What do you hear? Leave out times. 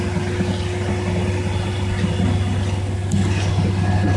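Wet-spray cellulose insulation being blown from a hose nozzle into a wall cavity: a continuous rushing hiss of fibre and water mist over a steady low hum.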